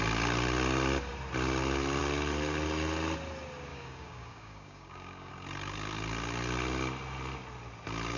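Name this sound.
tractor engine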